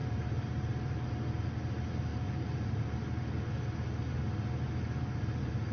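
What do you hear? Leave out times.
Boeing 787-9's GEnx-1B turbofan engines heard from inside the cabin during the climb: a loud, steady low drone with a thin steady tone above it, unchanging throughout.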